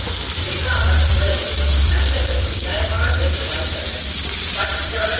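Masala-coated fish frying in oil on a flat iron tawa, sizzling steadily.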